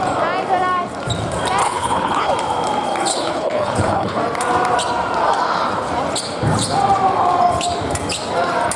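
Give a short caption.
Fencers' shoes thudding and squeaking on the piste during footwork, with many sharp footfalls and a few short rising squeaks. A hubbub of voices fills the large hall.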